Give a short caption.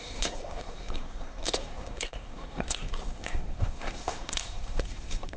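Close-miked biting and chewing of a chocolate-swirl bread bun, with many sharp, irregular crunchy clicks as its crust gives way.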